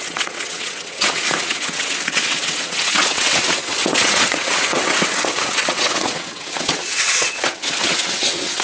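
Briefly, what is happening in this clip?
Plastic bubble wrap crinkling and rustling as it is pulled off a cardboard box, with many sharp crackles.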